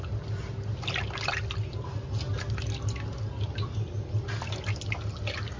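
Water splashing and dripping as hands wash cut pieces of pangas fish in a steel bowl of water, with many short, irregular splashes.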